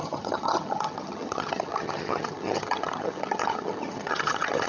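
A dog mouthing and nosing a small plastic M&M tube on asphalt, trying to pick it up: irregular light clicks and scrapes of teeth and plastic on the pavement.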